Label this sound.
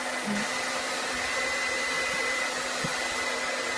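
hair dryer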